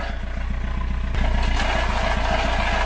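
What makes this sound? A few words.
diesel engine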